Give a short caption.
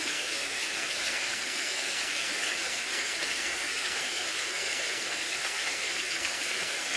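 Steady rushing of flowing water from a stream, an even hiss without change.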